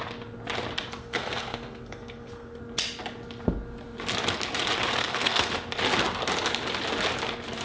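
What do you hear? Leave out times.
Thin plastic bag being handled and opened.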